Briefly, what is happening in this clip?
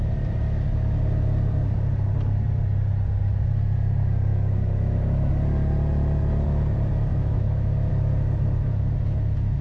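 Kawasaki Teryx 800 side-by-side's engine running steadily while it pushes snow with its front plow, the engine note rising and falling a little as it works.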